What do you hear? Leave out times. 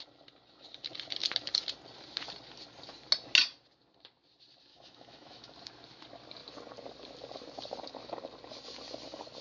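Water boiling in a metal cooking pot, with metal utensils clinking against the pot several times.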